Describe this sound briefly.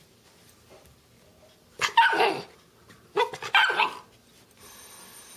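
Terrier-mix puppy barking.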